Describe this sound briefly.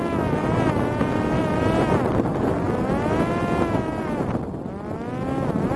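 Parrot Disco fixed-wing drone's electric pusher motor and propeller whining in flight, the pitch rising and falling with the throttle.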